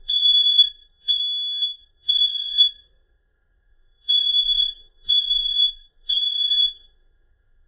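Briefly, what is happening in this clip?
Smoke alarm sounding in test mode.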